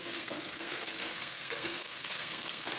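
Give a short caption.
Cooked rice with shrimp and egg sizzling in a hot wok while a wooden spatula stirs and scrapes it, dry-frying the rice. A few sharper knocks of the spatula against the pan.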